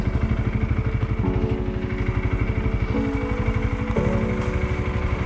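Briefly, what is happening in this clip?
Honda CRF300L's single-cylinder four-stroke engine running steadily under way, with a fast regular exhaust pulse.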